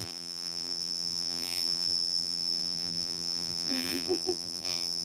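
Steady high-pitched trill of insects, with a few short voice-like sounds about four seconds in.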